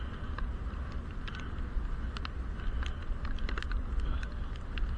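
Wind on a helmet-mounted action camera sealed in its waterproof case while cycling: a steady low muffled rumble with a hiss. Irregular sharp ticks come over it a few times a second.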